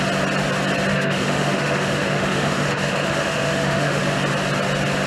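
Steady low electrical-type hum with an even hiss over it, unchanging throughout, as room tone; no distinct puff or exhale stands out.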